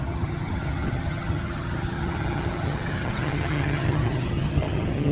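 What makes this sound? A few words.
car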